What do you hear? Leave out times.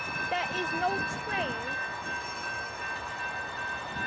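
Freight train of covered hopper cars rolling slowly through a sharp curve, with a continuous rumble of wheels on rail and scattered clacks.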